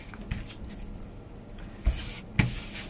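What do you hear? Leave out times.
Paper and card handled by hand on a craft table: irregular soft rustles and rubs, with a few light knocks.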